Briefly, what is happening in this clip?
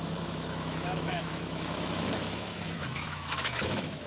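Boat outboard motor running hard at full throttle with a steady drone.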